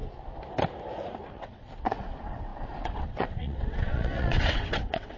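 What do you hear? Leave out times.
Skateboard wheels rolling over concrete in several passes, with sharp clacks of boards hitting the ground scattered through.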